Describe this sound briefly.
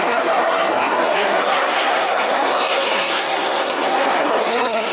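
A pack of late model stock cars racing past on an oval track, their V8 engines running hard. The pitch rises and falls in repeated swells as cars accelerate down the straights, lift for the turns and pass by.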